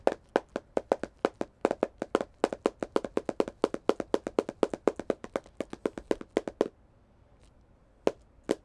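Eraser-tipped pencils used as drumsticks, tapping out a fast drum roll on a drum-kit-shaped notepad for about seven seconds, then three single taps near the end.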